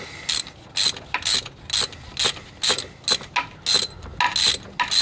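Ratchet wrench clicking in short strokes, about two a second, as a spark plug is turned on a Volvo redblock four-cylinder engine.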